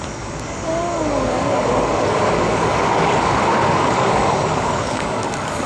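A vehicle passing close by on the road: a broad traffic noise that swells over a few seconds and eases off near the end. About half a second in there is a short falling tone.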